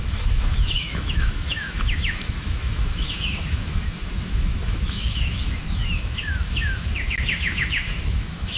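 Several wild birds singing and calling with short chirps and whistled notes, including a quick run of descending notes near the end, over a steady low rumble.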